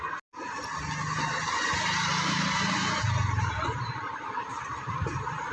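A motor vehicle passing: after a brief cut-out in the sound, engine and road noise swell up and fade again over about four seconds, the engine note dropping about three seconds in.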